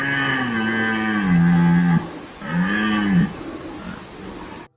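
Red deer stag roaring: the deep rutting bellow. One long roar whose pitch sags and drops, then a shorter roar that rises and falls.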